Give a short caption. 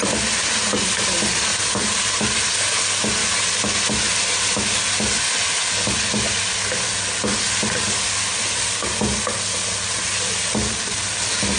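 Diced onion and tomato sizzling in hot oil in a nonstick pot, stirred with a wooden spoon that scrapes and knocks against the pan.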